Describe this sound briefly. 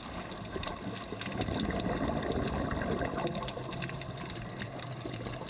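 Rushing, bubbling water heard underwater during a scuba dive, the sound of divers' breathing bubbles from their regulators, with a faint steady hum running underneath.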